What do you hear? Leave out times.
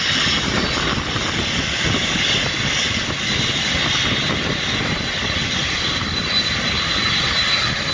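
A Boeing 747-400F freighter's four jet engines running at taxi power: a steady rumble with a high whine.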